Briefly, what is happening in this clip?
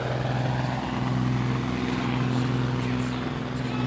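Semi-truck diesel engine at full throttle, loud and steady, while it drags a weight-transfer sled in a truck pull.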